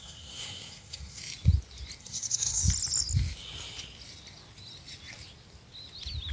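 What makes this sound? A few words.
rustling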